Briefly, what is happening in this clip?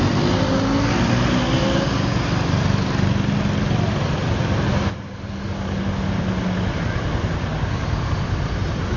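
Heavy diesel engines of large intercity buses in street traffic, their engine note rising and falling several times as they pull away and change gear.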